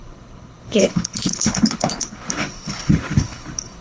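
A dog's metal chain collar jingling with quick clicks as the dog moves off to retrieve, then two soft thumps about three seconds in.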